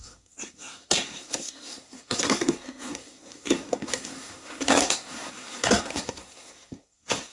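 A small blade slitting the tape on a cardboard shipping box, then the cardboard flaps being torn and pulled open, in irregular scratchy bursts with a few sharp loud rips.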